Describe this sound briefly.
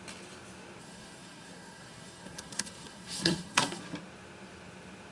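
Scattered sharp knocks and clicks over a steady low hum.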